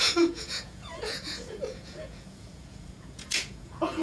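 A man's few soft sniffs and small vocal noises on a mostly quiet stage, a single sharp click about three and a half seconds in, then audience laughter swelling up just before the end.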